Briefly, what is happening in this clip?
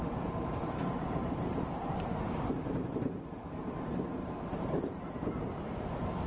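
Odakyu 1000 series electric train running at speed, heard inside the front car behind the cab: a steady rumble of wheels on rail with a faint steady hum.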